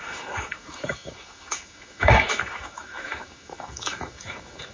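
Chewing and small wet mouth sounds of people eating with their hands, with scattered faint clicks. One sharp knock stands out, much the loudest sound, about two seconds in.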